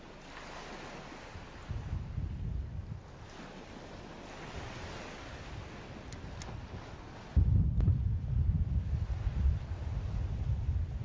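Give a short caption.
Underwater water noise.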